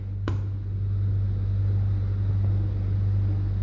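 A steady low hum, with a single faint tap about half a second in, as a hard-boiled egg is knocked on the table to crack its shell.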